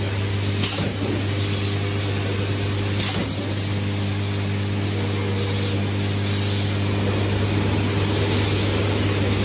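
An automatic tarpaulin eyeleting and cutting machine running with a steady hum. Bursts of air hiss come from its pneumatic heads, and there are two sharp clacks, about half a second in and three seconds in.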